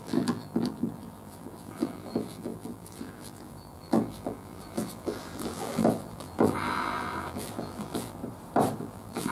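Screwdriver tightening the hose clip on the fuel line at a diesel fuel filter head: irregular light metal clicks and scrapes, with a few sharper knocks in the second half as the tool shifts against the fittings.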